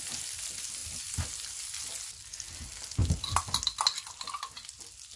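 Chunks of meat sizzling in a skillet on a wood-burning stove. The hiss eases a little about two and a half seconds in, and a short run of sharp clicks and clinks comes about a second later.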